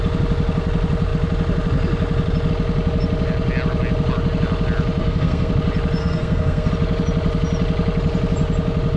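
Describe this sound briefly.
Motorcycle engine running at a steady low speed, its firing pulse even and unchanging, heard from the camera rider's own bike.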